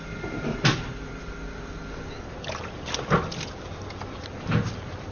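Water splashing and dripping on a fishing boat, with a few short, sharp knocks spaced a second or more apart over a faint steady hum.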